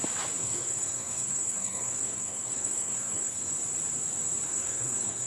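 Steady, unbroken high-pitched drone of insects calling.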